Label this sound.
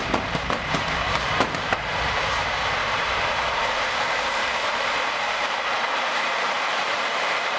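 CO2 cannon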